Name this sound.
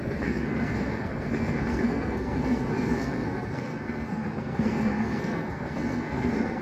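train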